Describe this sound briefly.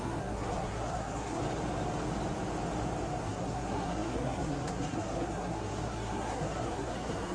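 Inside a semi-truck cab at highway speed: the diesel engine's steady drone with a held hum, over constant tyre and road noise.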